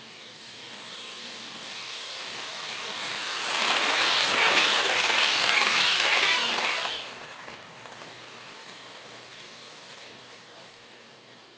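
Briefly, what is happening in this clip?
Model train of Amtrak bilevel passenger cars running past close by.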